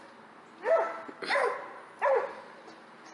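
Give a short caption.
A small dog barking.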